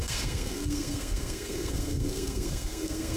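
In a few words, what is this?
bird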